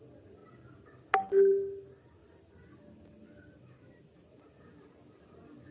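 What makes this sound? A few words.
click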